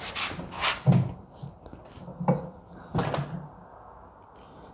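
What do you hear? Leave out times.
Bench vise and metal tools being handled on a workbench: a series of sharp metal clunks and knocks.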